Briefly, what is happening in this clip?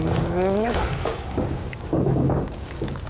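Indistinct talking in short bursts.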